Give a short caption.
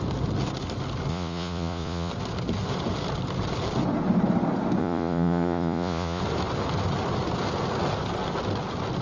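Heavy rain falling on a moving car's roof and windscreen, heard from inside the cabin, with tyres hissing through water on a flooded road.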